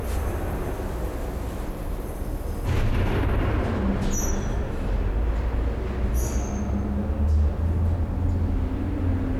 the city, the country & me: february 18, 2013